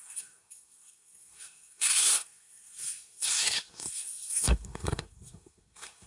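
Gritty scraping of a sand, soil and chicken-manure mix being turned over in several short strokes, with a heavier thud about four and a half seconds in.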